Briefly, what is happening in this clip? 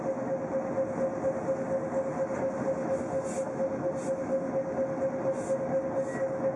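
Vintage electric tram running along street track, heard from inside the wooden car: a steady rumble and rattle with a regular pulsing beat.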